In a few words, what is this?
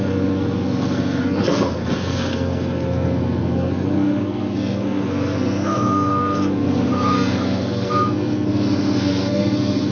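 excavator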